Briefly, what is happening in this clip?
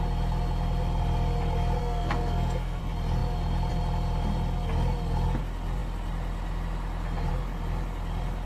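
Diesel engines of a JCB 3DX backhoe loader and a Swaraj 735 tractor idling with a steady low hum.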